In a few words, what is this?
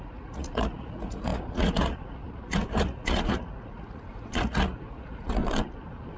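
bicycle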